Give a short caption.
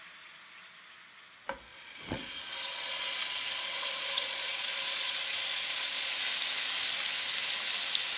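Liquid poured into a hot frying pan holding a whole rockfish with radish and potato, sizzling loudly.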